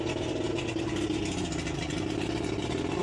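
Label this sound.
outboard motor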